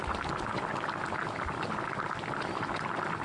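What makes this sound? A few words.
boiling curry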